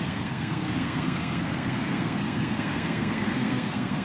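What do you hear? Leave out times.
Steady outdoor background noise: a low rumble with a hiss over it, unbroken and even, with no distinct calls or knocks.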